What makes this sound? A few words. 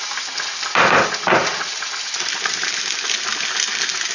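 frying food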